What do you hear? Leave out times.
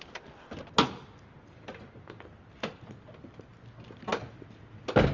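A pickup truck's door.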